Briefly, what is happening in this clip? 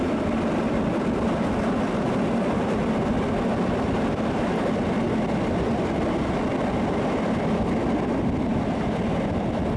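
Steam-hauled passenger train running at speed, heard from an open coach window: a steady, loud rolling rumble of the coach wheels on the rails.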